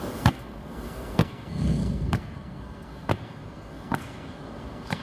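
Six sharp knocks, spaced about a second apart, with a short low hum about one and a half seconds in.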